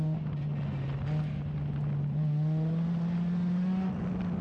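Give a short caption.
Enduro race car engine running hard at speed, its pitch climbing and dropping back several times as the throttle comes on and off.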